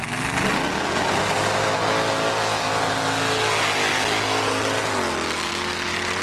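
Chevy II's engine revving hard as the car accelerates from a standing start on a snow-covered drag strip, its pitch climbing in the first second. The revs drop suddenly about five seconds in.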